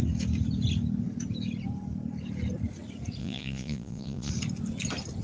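Birds chirping over a steady low rumble that grows quieter about halfway through.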